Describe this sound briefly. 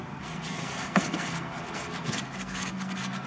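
Small detail brush, an old paint brush, scrubbing degreaser foam into the crevices of an engine bay, the bristles rubbing steadily over plastic and metal parts. A few sharp knocks.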